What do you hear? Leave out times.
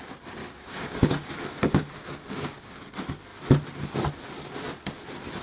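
Plastic air-cushion packing film crinkling and rustling as a Cairn terrier burrows and pushes through it in a cardboard box.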